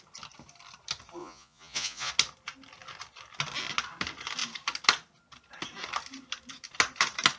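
Fingernails tapping, picking and scratching at the cardboard door of an advent calendar, faint scattered clicks with a longer stretch of scratching and light tearing about halfway through.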